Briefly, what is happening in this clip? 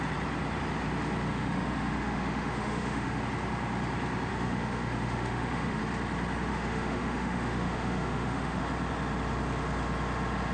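Fishing boat's engine running steadily under way, with water rushing along the hull.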